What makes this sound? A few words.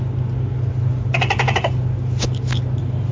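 animal call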